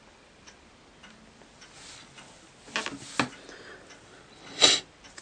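Rustling and handling of a plastic-bagged comic book as it is set up on a table, loudest about two and a half seconds in and again near the end. Under it, faint steady ticking, a little under twice a second, like a clock.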